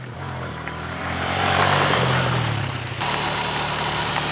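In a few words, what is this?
motorcycle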